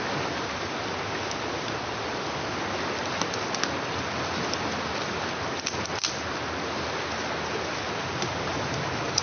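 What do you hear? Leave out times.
Steady rush of flowing river water.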